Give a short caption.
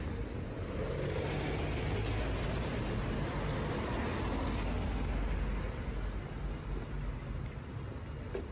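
Street traffic: a vehicle passing.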